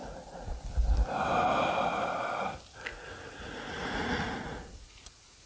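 A person breathing: two long breaths, one after the other, each about a second and a half.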